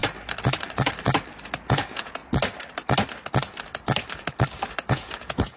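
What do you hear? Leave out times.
MacDev Sonic Sniper pump-action paintball gun being pumped and fired in quick succession.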